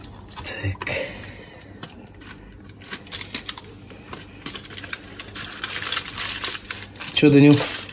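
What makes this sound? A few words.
aluminium foil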